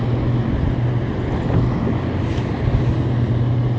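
Steady low drone of a boat engine carried across the water, with wind buffeting the microphone.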